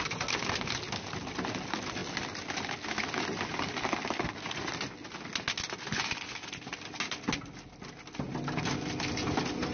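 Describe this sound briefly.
Waste compactor pressing bulky rubbish, a mattress and wooden furniture, into a steel skip container: continuous crushing with wood cracking and splintering. A steady hum.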